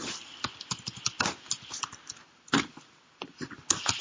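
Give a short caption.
Typing on a computer keyboard in quick runs of keystrokes, broken by a few short pauses.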